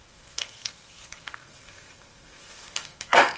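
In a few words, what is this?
soap mould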